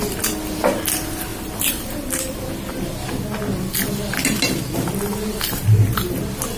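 Close-up eating sounds: fingers tearing a puri and scooping chickpea ragda against a steel plate, with chewing and scattered sharp mouth clicks. There is a soft low thump about six seconds in.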